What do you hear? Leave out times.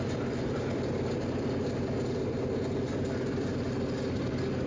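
Inside an ET2M electric multiple unit.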